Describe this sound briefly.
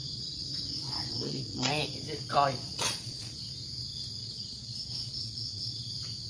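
Steady high insect chorus running throughout.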